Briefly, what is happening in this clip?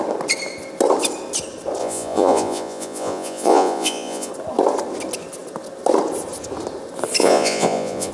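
A tennis rally on an indoor hard court.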